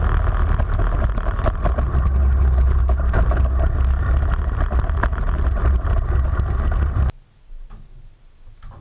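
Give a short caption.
Polaris Sportsman 500 ATV's single-cylinder engine running as it rides a rough dirt trail, a loud low drone with frequent knocks and rattles from the bumps.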